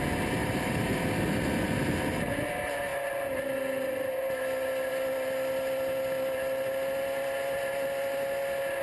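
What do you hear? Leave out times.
Sport motorcycle engine running hard at high revs on a race track.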